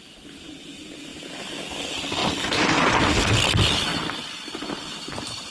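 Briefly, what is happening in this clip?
A mountain bike passing close by on a dirt trail, its tyres rolling over dirt and dry fallen leaves.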